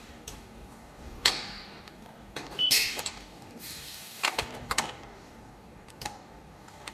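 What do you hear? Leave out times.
Engine-assembly bolt-tightening tool working on a cylinder head: several short bursts of a power nutrunner spinning, mixed with metallic clicks and clacks.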